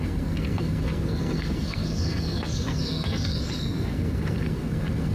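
Forest ambience: a bird sings a short high, stepped phrase in the middle, with a few light clicks and a steady low hum underneath.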